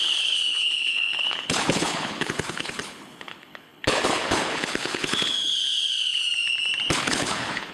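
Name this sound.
fireworks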